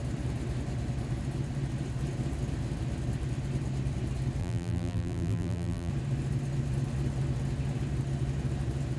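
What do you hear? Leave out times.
Early-1970s Dodge Dart's engine idling steadily as the car creeps past.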